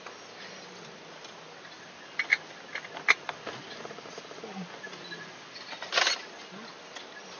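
A few sharp camera shutter clicks, about two, three and five and a half seconds in, over quiet open-air background.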